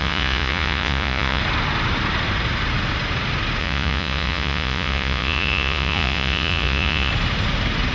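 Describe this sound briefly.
Heavy road traffic of trucks and motorbikes: a steady engine rumble.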